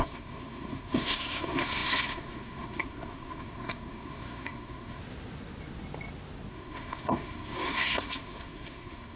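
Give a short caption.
Handling noises from parts of a Black and Decker D500 corded drill being taken apart.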